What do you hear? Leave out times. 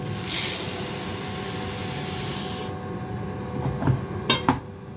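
Roasted black urad dal, pearl millet and split green gram pouring from a steel bowl into a steel mixer-grinder jar.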